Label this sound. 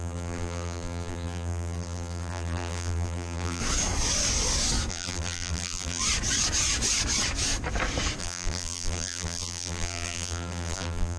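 fishing pole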